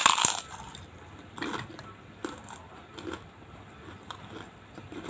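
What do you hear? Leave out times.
Close-up eating sounds: kerupuk crackers crunched and chewed, eaten by hand with rice and sambal. Scattered sharp crunches.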